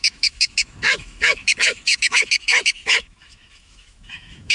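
Hunting laika barking at game in quick runs of short, sharp barks, three to four a second, breaking off for about a second and a half and then barking twice more near the end.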